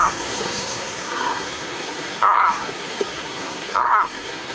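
A frog calling: three loud, short calls about two seconds apart, its vocal sac blown up with each one, with fainter calls of the same kind in between.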